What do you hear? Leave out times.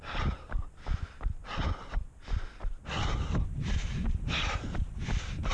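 A runner breathing heavily mid-run.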